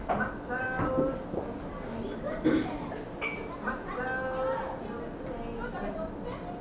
Nijo dori, Kyoto - bar, downtown Kyoto